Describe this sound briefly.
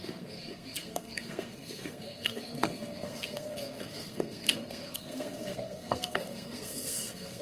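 Eating sounds from a bowl of pork and Maggi noodles: scattered light clicks of a spoon and fork against the bowl, with chewing and mouth clicks.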